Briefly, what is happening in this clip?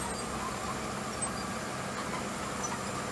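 Small crawler bulldozer's diesel engine running steadily as it pushes a load of gravel.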